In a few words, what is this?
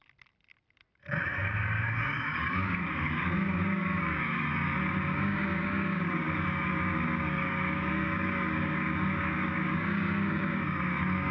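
quadcopter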